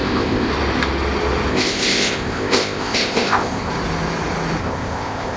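Steady mechanical workshop hum, with a few short metallic clicks and rattles about one and a half to three seconds in.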